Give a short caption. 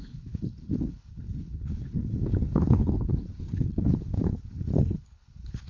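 Footsteps on grass and gravel by someone walking with a handheld camera.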